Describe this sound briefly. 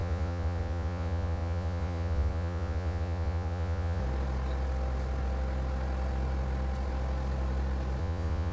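Outrigger fishing boat's engine running steadily while the boat is under way: a constant deep drone with a faint steady whine above it.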